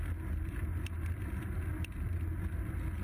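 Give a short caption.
Wind buffeting and road rumble on a seat-post-mounted GoPro as a road bicycle rides along a city street, a loud, steady low roar.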